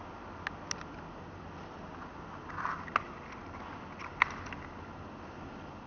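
A few sharp clicks and taps from a small plastic keychain tape measure and its metal key ring being picked up and handled, scattered over a steady hiss.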